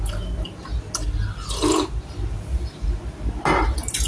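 A quiet drink from a stainless steel cup, then a single sharp clack near the end as the cup is set down on the table.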